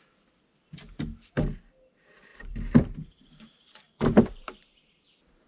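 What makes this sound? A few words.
logs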